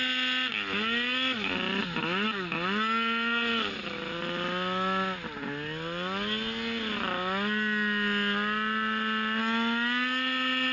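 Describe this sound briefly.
Turbocharged Arctic Cat M8 snowmobile's two-stroke engine held at high, steady revs under load in deep powder. The throttle is briefly lifted and reopened a few times.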